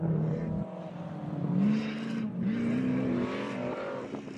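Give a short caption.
Engines of off-road race trucks racing on a dirt track, revving up and dropping back again and again as they accelerate, change gear and pass, with more than one engine heard at once at times.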